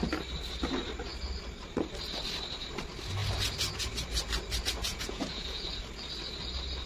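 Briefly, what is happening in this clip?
Rubber eraser rubbing over drawing paper.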